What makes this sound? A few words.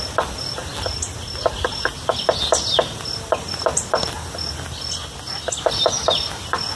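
woodpecker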